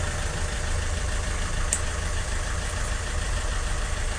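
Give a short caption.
Vauxhall Movano's 2.2 DTi diesel engine idling with a steady low rumble.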